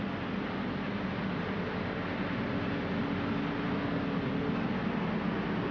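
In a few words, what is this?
road roller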